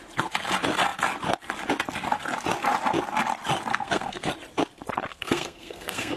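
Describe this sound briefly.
Frozen passion fruit ice cracking and crunching in a dense run of sharp cracks, as a slab is pried loose from a plastic tray with a gloved hand and ice is chewed.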